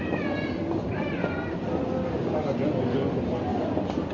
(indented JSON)
{
  "title": "Ottignies-Louvain-la-Neuve, Belgium - Shopping mall",
  "date": "2018-12-15 16:40:00",
  "description": "A large shopping mall during a long walk. Make emerge a soothing sound from a huge commercial mall may seem like an antithesis. Indeed, the atmosphere can be particularly stressful. However, listening without being drowned into the busy place causes a sensation of calm. It's relaxing. After a while, we don't listen ; we hear, we are there but without being there. That's why I had chosen one of the worst dates possible : just a week before Christmas on a busy Saturday afternoon. These shops are so crowded that we are in a kind of wave, an hubbub, a flow. Discussions become indistinct. In reality excerpt a few fragments that startle in this density, we have an impression of drowning.",
  "latitude": "50.67",
  "longitude": "4.62",
  "altitude": "117",
  "timezone": "Europe/Brussels"
}